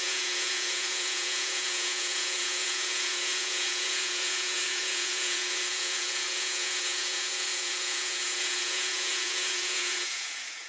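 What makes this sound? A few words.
lathe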